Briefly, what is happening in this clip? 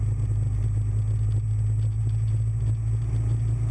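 Custom chopper motorcycle's V-twin engine running at a steady cruise, a loud low rumble that holds nearly the same pitch throughout.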